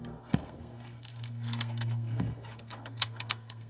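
Scattered sharp metallic clicks and light rattles from a Chinese Type 53 bolt-action carbine being handled, over a steady low hum.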